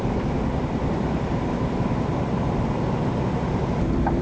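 Steady low drone of a Scania R440's 13-litre engine, together with tyre and road noise, heard inside the truck's cab at motorway cruising speed. A few faint light ticks come in near the end.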